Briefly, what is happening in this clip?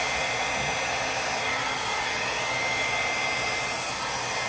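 Hand-held hair dryer switched on and blowing wet acrylic paint across a canvas. It runs steadily.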